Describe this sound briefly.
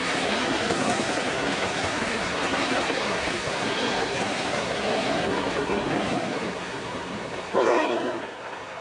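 A long freight train of tank cars rolls past with its wheels clacking over the rail joints. After a break, an approaching locomotive's horn sounds two long blasts.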